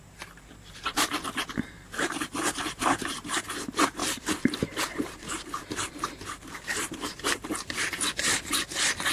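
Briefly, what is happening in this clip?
Quick rubbing strokes across paper as dried masking fluid is rubbed off a page painted with black acrylic.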